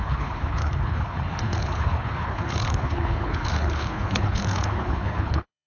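A screw being fastened into the underside of a rear bumper apron, giving several short scratchy clicks over a steady low rumble. The sound cuts off abruptly near the end.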